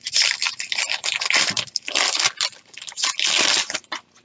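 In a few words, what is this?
card pack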